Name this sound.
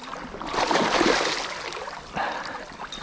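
fish splashing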